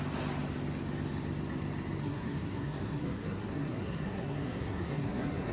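Steady low mechanical hum, with several pitches held over a noisy rush, unchanging throughout.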